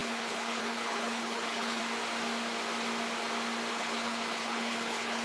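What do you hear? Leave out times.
Steady machine-like hum: a constant low tone under an even hiss.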